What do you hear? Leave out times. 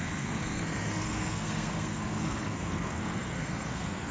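Steady outdoor background of road traffic and wind noise.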